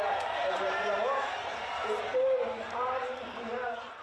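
A man talking, his words indistinct.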